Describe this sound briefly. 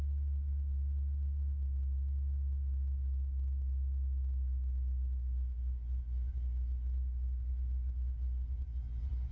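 A 1988 Mustang GT's 5.0 L (302) small-block Ford V8, fitted with Mac Pro dump mufflers, heard from inside the car. A few light clicks come first.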